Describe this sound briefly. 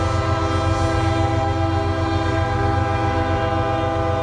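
CSX diesel locomotive horn sounding its multi-note chord for a grade crossing.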